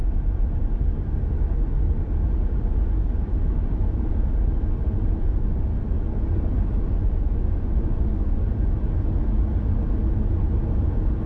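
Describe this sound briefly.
Steady low rumble of a car driving along a road: tyre and engine noise with a faint steady hum.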